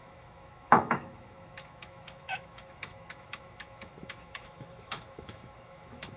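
A ceramic coffee mug set down on a desk with a double clunk about half a second in, followed by computer keyboard keys clicking at a steady pace, about three to four clicks a second.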